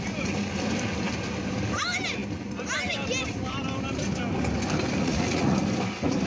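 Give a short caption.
Hard plastic toy boat hull scraping and rumbling over asphalt as it is towed along by a strap, a steady loud grinding noise.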